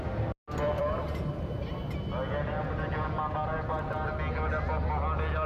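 Indistinct chatter of a crowd of people walking through a busy station concourse, with a brief gap about half a second in and a low steady hum joining in the second half.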